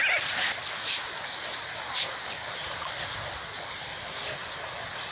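Steady, high-pitched drone of insects such as crickets or cicadas in the riverside forest, with a short warbling sound right at the start and a few faint ticks.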